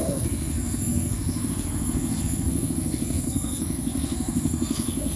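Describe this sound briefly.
Dove cooing.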